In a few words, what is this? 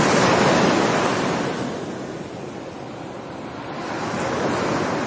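rushing noise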